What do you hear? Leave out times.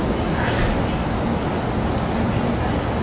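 Crickets chirping in a steady, high, fast-pulsing trill, over a steady low background noise.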